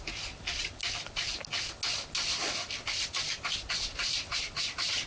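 Kittens sucking on a person's finger, a quick regular rhythm of sucking sounds, about four or five a second.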